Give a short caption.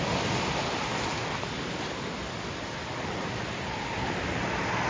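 Steady rush of fast-flowing water from a small stream tumbling in white water.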